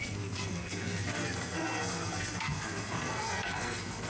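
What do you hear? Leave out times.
Rice grains being poured and swept over metal mandala offering plates by several people at once: a continuous grainy rustle with occasional sharp clinks of metal.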